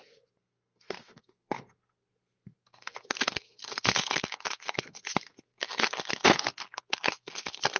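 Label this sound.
card pack wrapper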